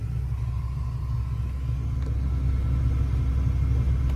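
Class C motorhome under way, its engine and road noise a steady low rumble heard from inside the cab.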